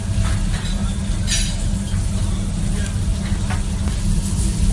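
Eggplant kebab skewers sizzling over a charcoal grill, a fine hiss with faint crackles over a steady low rumble. It cuts off abruptly near the end.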